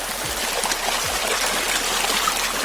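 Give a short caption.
Small forest brook running over stones: a steady rushing babble of shallow water, with a low rumble and occasional low bumps underneath.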